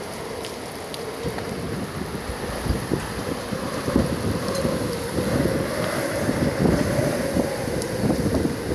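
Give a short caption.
Heavy rain pouring down on a wooden deck and open harbour water.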